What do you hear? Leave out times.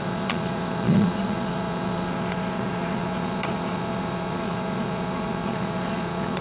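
Steady electrical hum with a few short clicks and taps scattered through it.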